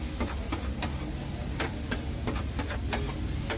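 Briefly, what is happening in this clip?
A metal spatula scraping and clacking on a flat steel griddle as shredded cabbage is chopped and tossed, in quick, uneven strikes over a steady sizzle.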